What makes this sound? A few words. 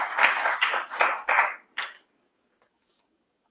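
applause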